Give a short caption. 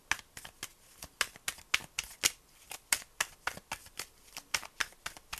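A deck of tarot cards being shuffled by hand.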